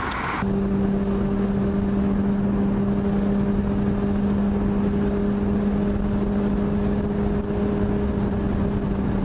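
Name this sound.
motorcycle engine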